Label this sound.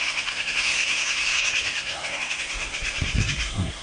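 insects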